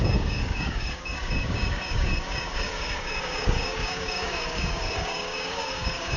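Small FPV quadcopter's electric motors and propellers whining, the pitch sliding down and back up as the throttle changes while it flies low against the wind. Gusts buffet the microphone, and a rapid high-pitched beeping runs along with it, stopping near the end.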